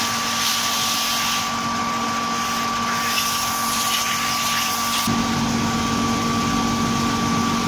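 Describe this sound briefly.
A large electric woodworking machine starts up.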